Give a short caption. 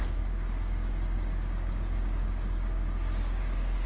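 Diesel railcar engine idling in a steady low hum.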